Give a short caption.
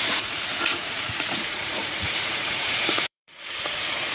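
Steady hissing from a large metal cooking pot as a cow's head is set into it and water is poured in over it.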